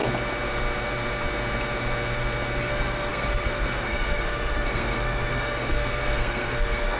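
A few faint computer mouse clicks over a steady electrical hum.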